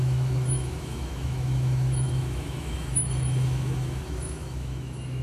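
A deep, pulsing low drone, swelling for about a second and dropping back roughly every second and a half, with a faint high tick at the start of each swell.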